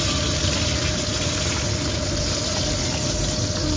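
Fish sizzling steadily as it pan-fries in hot oil in a wok.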